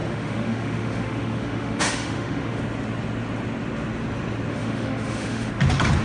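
Steady hum inside an R143 subway car, with a short hiss about one and a half seconds in. Near the end the car's side doors open with a loud thump and a few clicks.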